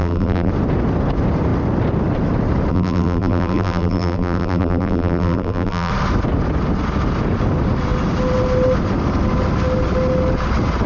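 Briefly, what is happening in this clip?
Telehandler engine running steadily while its boom raises a framed wall upright.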